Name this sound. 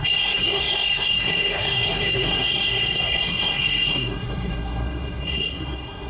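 vehicle horn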